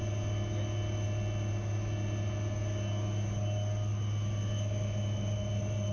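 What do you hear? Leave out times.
Military helicopter running, heard from inside its cabin.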